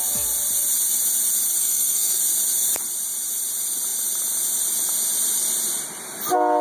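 Silverliner V electric railcar moving slowly past with a steady high hiss, then one short, loud horn blast about two-thirds of the way through.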